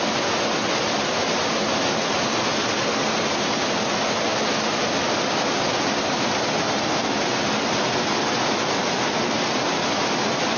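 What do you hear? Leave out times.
Northrup Falls pouring.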